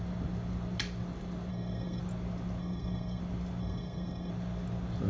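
Lishi handheld key cutter giving a single sharp metallic click about a second in, as its punch nicks a shallow cut into a nickel silver filing cabinet key. A steady low hum runs underneath.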